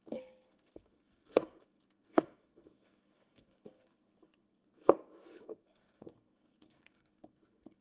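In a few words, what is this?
knife chopping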